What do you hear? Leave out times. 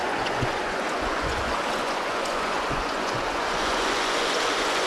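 Mountain river flowing over rocks, a steady rush of water.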